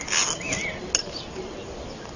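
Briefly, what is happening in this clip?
Wicker picnic basket being handled and its lid shut.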